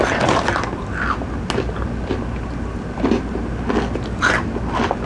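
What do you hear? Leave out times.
Crunchy cookies being bitten and chewed close to the microphone.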